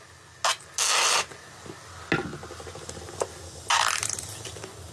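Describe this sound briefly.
Carbonated soda fizzing and crackling in a plastic cup, with a few sharp knocks and two short hissing noises.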